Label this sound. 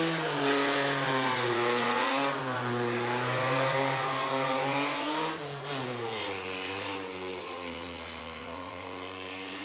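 car engine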